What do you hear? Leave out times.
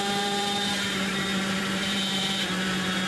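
Motor vehicle engines at motorway speed, heard from inside a car: a steady low drone under an engine note.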